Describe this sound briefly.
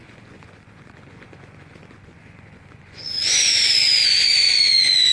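Howling Coyote firework fountain spraying sparks with a faint crackle.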